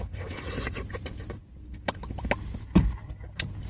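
Scattered small mouth clicks and lip smacks of a person tasting a drink, over the low steady hum of a car cabin.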